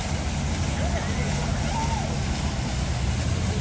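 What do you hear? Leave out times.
A steady low outdoor rumble with a few faint, distant voices.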